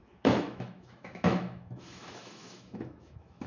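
Hard plastic tool case being opened: two sharp plastic clacks about a second apart as the latches are snapped open, then a softer rustle and a few light knocks as the lid is lifted.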